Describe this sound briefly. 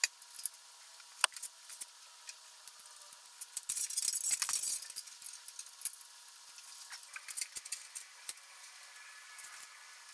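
Irregular light metallic clicks, taps and scrapes as a brake line is handled and bent with a hand tube bender over the rear axle.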